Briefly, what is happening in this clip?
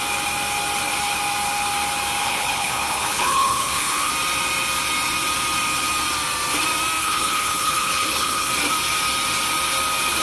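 EGO 56-volt battery chainsaw running with a steady electric whine as it cuts through a wooden 4x4 post.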